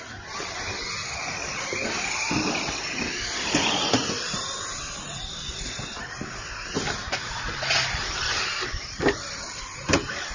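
1:10-scale electric RC rally cars running on a court track: a faint electric motor whine rising and falling over a steady hiss of tyres on the surface. Several sharp knocks and scrapes come from about three and a half seconds in, the loudest near the end.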